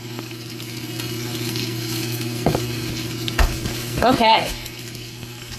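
Diced potatoes and onions frying in a cast-iron skillet, a steady sizzle, with two sharp knocks a little under a second apart near the middle.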